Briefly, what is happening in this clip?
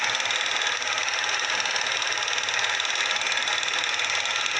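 Homemade belt-driven slotting attachment running on a lathe. Its crank disc and connecting rod drive the carriage and cutter back and forth, slotting an internal keyway in a plate held in the chuck. The result is a loud, steady mechanical running noise.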